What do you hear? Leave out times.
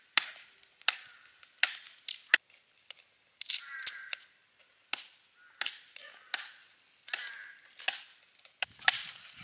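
A large knife chopping and splitting sticks of firewood into kindling.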